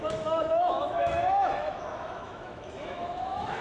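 Volleyball being struck during a rally in an indoor hall: a couple of sharp hits of the ball, under voices shouting.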